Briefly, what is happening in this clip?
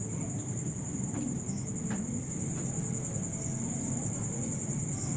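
Crickets chirping, a steady high-pitched trill that does not let up.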